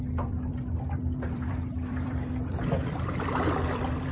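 Minn Kota Endura Max 45 12-volt trolling motor running under way with a steady electric whine, over water splashing and churning from its propeller wash. The splashing grows louder about three seconds in.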